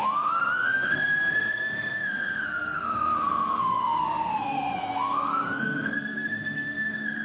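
Fire engine siren wailing: a quick rise to a high pitch, a long slow fall, then a second rise about five seconds in, with the truck's engine running underneath.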